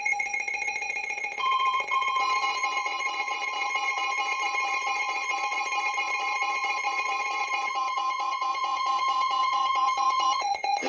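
Midland weather alert radios sounding a severe thunderstorm warning alarm: a rapid pulsing beep, joined about one and a half seconds in by a steady high alert tone, which stops near the end as a broadcast voice starts.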